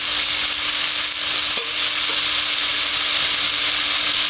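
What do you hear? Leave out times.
Chopped ridge gourd frying in hot fat in a metal kadai, a steady sizzling hiss as it is stirred.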